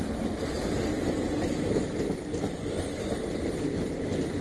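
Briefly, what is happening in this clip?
ALCo WDG3A diesel locomotive passing close.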